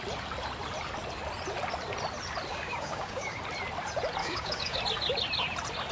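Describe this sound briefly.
Stream trickling steadily, with frogs calling now and then in short pulsing trills and a few faint high bird chirps.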